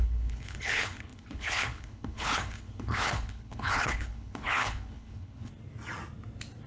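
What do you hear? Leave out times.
Plastic shrink-wrap on trading card hobby boxes being slit and torn open by hand.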